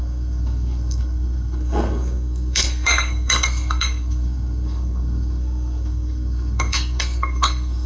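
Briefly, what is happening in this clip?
Metal spoon clinking and scraping against a small stainless steel bowl, in scattered light ringing clinks.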